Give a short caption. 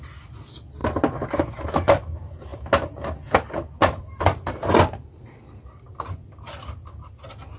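Handling noises of a projector being reassembled: scattered clicks, taps and knocks of hands and tools on its plastic case and sheet-metal shield.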